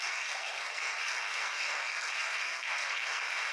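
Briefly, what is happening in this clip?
Church congregation applauding, many hands clapping, starting suddenly and holding steady.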